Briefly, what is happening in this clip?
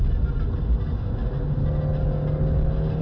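Car cabin noise heard through a dashcam while driving at road speed: a steady low rumble of tyres and engine.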